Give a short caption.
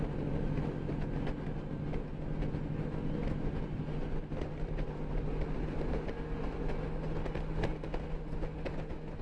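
Honda Gold Wing motorcycle cruising at steady highway speed: an even engine drone under a constant rush of wind and road noise.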